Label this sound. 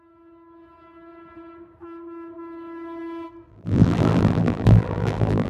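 horn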